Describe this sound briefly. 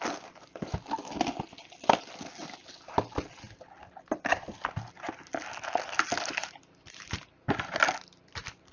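Plastic wrap on a sealed trading-card box crinkling and tearing as gloved hands strip it off. It comes in irregular bursts with short pauses, and there are a few light clicks from the box and its foil packs being handled.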